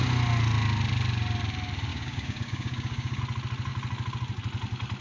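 Motorcycle engine slowing down as the bike rolls toward a stop. The low engine note drops gradually in loudness and settles into a rapid, even pulsing of low revs.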